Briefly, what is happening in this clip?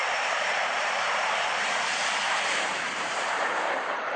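BAC Canberra PR9's twin Rolls-Royce Avon turbojets at full power on take-off and climb-out.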